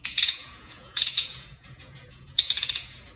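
Plastic Beyblade gear ratcheting: four short runs of rapid clicks.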